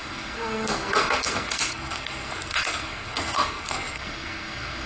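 Clear plastic clamshell cake box being handled and pried open: a string of sharp, irregular plastic clicks and crackles.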